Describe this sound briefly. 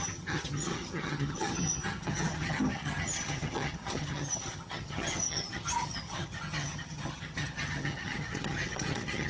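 Newborn puppies sleeping in a heap.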